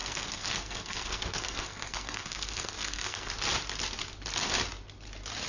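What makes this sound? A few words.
plastic bag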